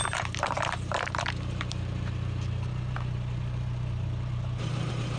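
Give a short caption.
Car tyre rolling over and crushing plastic bowls, paper cups and cardboard boxes: about six separate bursts of crackling and crunching as each object gives way, with the car's engine humming low underneath.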